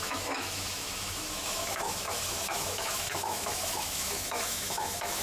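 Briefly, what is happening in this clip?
Chopped onion, carrot, capsicum and yardlong beans sizzling in hot oil in a nonstick wok, stirred with a wooden spatula. A steady sizzle.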